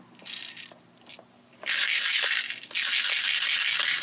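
Cord being pulled and wrapped around a rough, barky stick, rasping and scraping in three bursts, the last and longest near the end.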